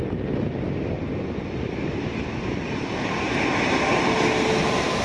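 Airbus A340-500 on final approach with its landing gear down, its four Rolls-Royce Trent 500 turbofans making a steady rushing noise that grows louder as it comes in low overhead. A high whine joins the rush near the end.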